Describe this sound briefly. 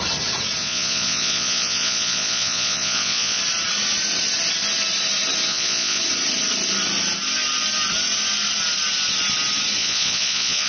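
Hand file rasping back and forth across the steel of a knife blade made from an old file, in quick regular strokes.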